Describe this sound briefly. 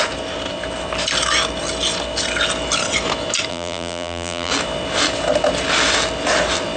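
Thick, powdery freezer frost crunching as a hand digs and scoops into it.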